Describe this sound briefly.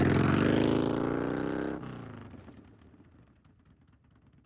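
Yamaha Bolt's 942 cc air-cooled V-twin running through a Vance & Hines Slasher full exhaust system.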